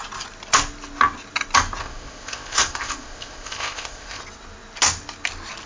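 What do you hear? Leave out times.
Irregular sharp clicks, taps and knocks of a monitor's power inverter circuit board being handled and fitted back into its sheet-metal chassis, with a few dull low bumps between them.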